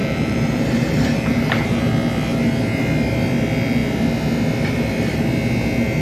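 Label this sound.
hair clippers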